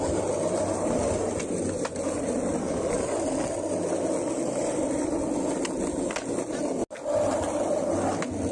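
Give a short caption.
Skateboard wheels rolling over concrete: a steady, loud rumble with a few faint clacks.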